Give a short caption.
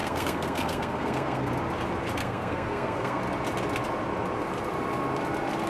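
Inside an Alexander Dennis Enviro500 double-decker bus on the move: steady engine hum and road rumble, with frequent short rattles and clicks from the bus body and fittings.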